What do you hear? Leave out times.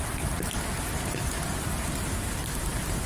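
Rain falling steadily: an even hiss with scattered drops ticking on a surface.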